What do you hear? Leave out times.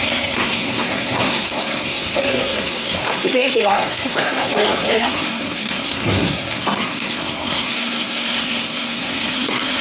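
Fried rice with bean sprouts and egg sizzling steadily in a nonstick frying pan, stirred and tossed with a slotted nylon spatula that scrapes and taps against the pan.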